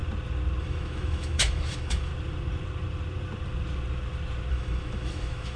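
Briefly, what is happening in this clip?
Low steady room hum with a faint steady tone above it, broken by a few short clicks of a laptop's keys and touchpad.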